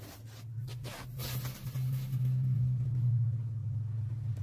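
Low, steady rumble of an unseen motor vehicle engine that grows louder and then holds. In the first second or so, a few short metallic clicks and scrapes of pliers twisting steel tie wire around rebar.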